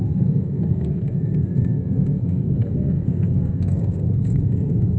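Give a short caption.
Steady low rumble of a car driving, heard from inside the cabin: engine and tyre noise on the road, with a few faint clicks.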